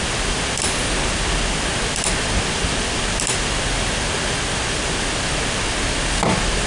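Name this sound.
computer mouse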